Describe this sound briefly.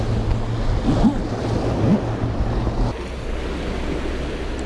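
Ocean surf washing and breaking against the rocks of a jetty, a steady noisy wash.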